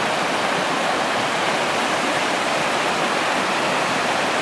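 Shallow river running fast over rocks in small rapids: a steady rush of water.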